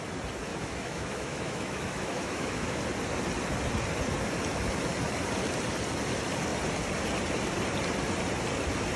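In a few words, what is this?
stream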